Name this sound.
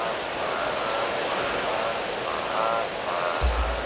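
frogs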